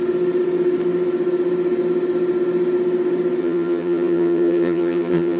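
A steady machine hum at one fixed low pitch over light background hiss. It cuts out for an instant near the end.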